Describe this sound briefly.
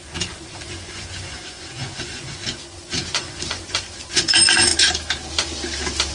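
Wooden parts of a homemade lathe being fitted and bolted together by gloved hands: scattered small clicks, taps and scrapes of metal on wood.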